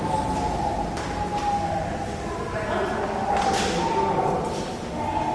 Schonbrunn desert house pigeons, Vienna
small pigeons and other birds in the desert house at Schonbrunn